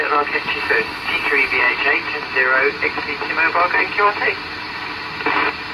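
A voice received on the 6 m amateur band, played through the Realistic PRO-2042 scanner's loudspeaker, thin-sounding over steady radio hiss. The speech stops about four and a half seconds in, leaving hiss with one short burst of voice near the end.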